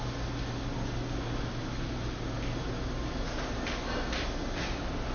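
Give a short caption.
Steady low mechanical hum of room machinery.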